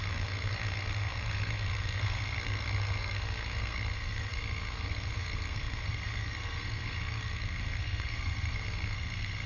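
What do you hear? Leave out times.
Electric paramotor's motor and propeller running steadily in flight, with heavy wind buffeting on the camera microphone.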